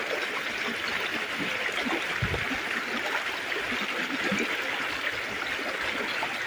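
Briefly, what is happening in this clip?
Floodwater flowing steadily and fast, an even rushing sound that does not let up.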